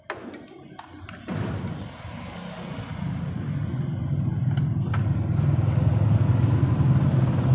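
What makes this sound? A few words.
motor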